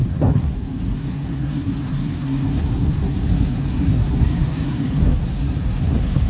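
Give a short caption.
New Holland combine harvester running steadily with a continuous engine and machinery drone.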